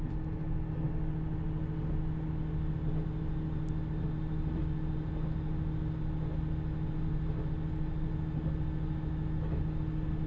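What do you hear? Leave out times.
Inside a KiHa 110 diesel railcar at speed: wheel and rail noise while the train coasts.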